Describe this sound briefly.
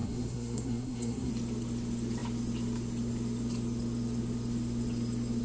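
Apple juice pouring from a large plastic jug into a plastic blender cup, faint, over a steady low electrical hum.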